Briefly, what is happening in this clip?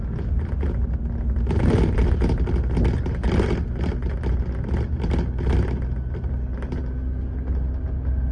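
Dennis Trident 2 double-decker bus with Alexander ALX400 body, heard from inside while driving along.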